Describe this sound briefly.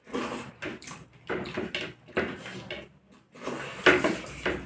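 Eating sounds of two people eating by hand: fingers mixing rice with fish curry on the plates and the chewing and smacking of mouthfuls.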